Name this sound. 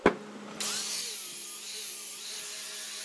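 angle grinder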